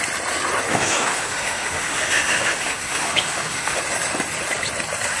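Water gushing and splashing steadily out over the pushed-down wall of an inflatable pool onto grass.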